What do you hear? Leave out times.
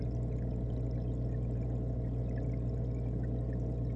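The inside of a running aquarium heard underwater through a sealed camera housing: a steady low hum with an even rush of circulating water and bubbles.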